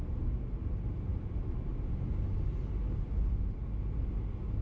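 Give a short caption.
Car engine and road noise heard from inside the cabin while driving: a steady low rumble.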